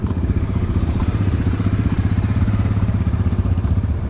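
A vehicle engine running steadily with a low, rapid rumble.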